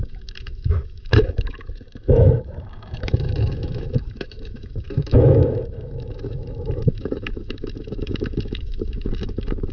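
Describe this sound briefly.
Muffled underwater sound from an action camera in its waterproof housing: irregular gurgling and swishing of water, with a few sharp knocks.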